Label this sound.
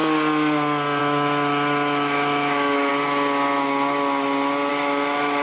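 router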